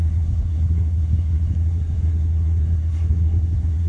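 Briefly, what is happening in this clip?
Jeep engine running low and steady under load as it crawls up a steep rocky climb.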